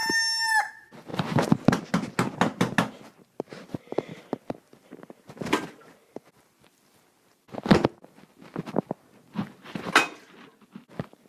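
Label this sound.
rooster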